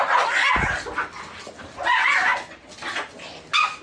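Two small long-haired dogs barking at each other in a squabble, in three short bursts.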